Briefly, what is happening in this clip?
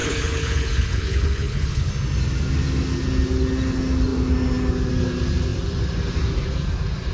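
RC airplane's electric motor and propeller whining.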